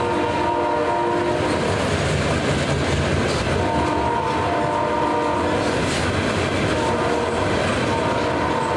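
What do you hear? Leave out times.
Freight train of tank cars rolling past at speed: a steady loud rumble of steel wheels on rail with clickety-clack over the rail joints.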